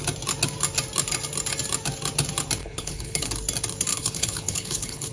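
Wire balloon whisk beating thick hot agar pudding mixed into beaten egg whites in a glass bowl by hand: a fast, irregular run of light clicks and taps as the wires strike the bowl.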